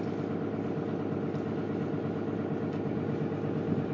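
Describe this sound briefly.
Boat engine running steadily at an even pitch.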